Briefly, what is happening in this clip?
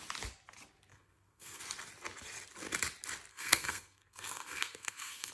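Plastic courier mailer bag crinkling and rustling as it is handled and cut open with scissors.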